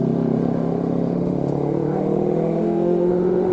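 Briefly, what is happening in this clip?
Hino tractor unit's diesel engine labouring as it hauls a heavy load up a climb, its pitch slowly sagging under the load.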